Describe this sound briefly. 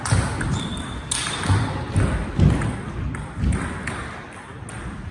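Knocks and thuds echoing in a large hall between table tennis points.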